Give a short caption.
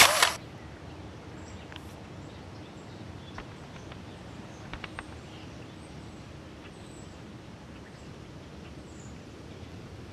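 Instant camera firing: a click.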